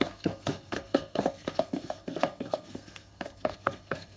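Hand whisk beating runny cake batter in a bowl: quick, regular clicks of the wires striking the bowl, about four a second.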